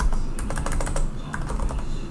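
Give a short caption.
Computer keyboard typing: a run of light key clicks.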